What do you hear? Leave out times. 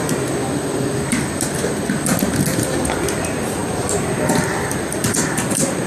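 Computer keyboard typing.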